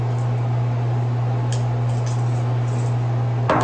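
Drinking from a glass, with faint swallowing clicks over a steady low hum. Near the end there is one loud, sharp knock as the glass is set down on the table.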